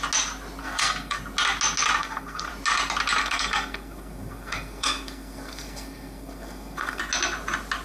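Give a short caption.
Quick runs of small metallic clicks and clatter from the steel action parts of an M1 Garand being worked back into the receiver as the bolt is refitted.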